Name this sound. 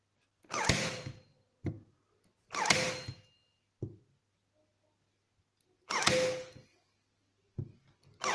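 staple gun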